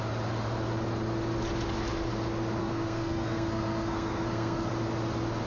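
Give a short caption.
Delivery step van's engine running under way, heard from inside the cab over tyre and road noise.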